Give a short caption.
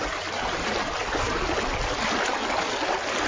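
Flowing water, a steady even rush.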